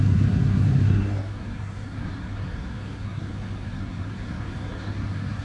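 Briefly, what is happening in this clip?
WFL M60 CNC turn-mill machine cutting a crankshaft.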